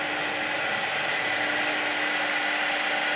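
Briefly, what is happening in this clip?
Four-spindle CNC router running.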